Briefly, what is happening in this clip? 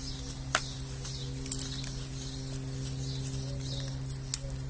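Gloved hands digging and crumbling loose potting soil mixed with perlite around a succulent's root ball in a plastic pot. The soil gives a soft crackle.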